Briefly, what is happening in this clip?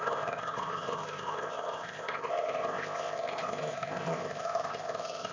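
Scroll saw running steadily, its #12 blade sawing through a 1.5-inch-thick block of old pine on the first face of a compound cut.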